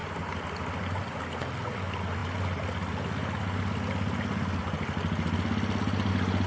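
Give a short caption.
Shallow stream running over rocks.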